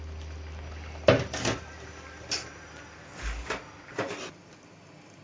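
A steel cooking pot knocking and clanking a few times against the sink and the plastic colander as it is handled and set down after draining boiled rice, then little but faint room noise.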